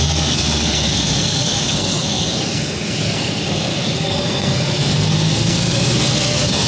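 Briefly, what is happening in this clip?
Recorded skyquake sound: long, drawn-out low tones that shift between a few pitches over a steady rushing noise.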